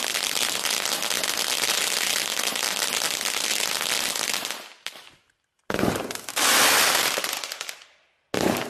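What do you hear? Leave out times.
Winda Fireworks 'Killer Fountain' 24-shot fountain cake firing.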